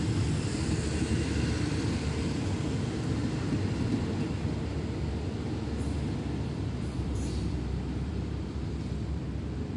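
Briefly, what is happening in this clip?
Passenger coaches of express train 83 rolling along the track with a steady low rumble that eases slightly as the train pulls away.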